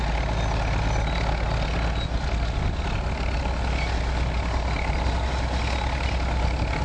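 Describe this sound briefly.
Heavy Caterpillar diesel engines of a 630B motor scraper and its D7E pusher dozer running steadily under load.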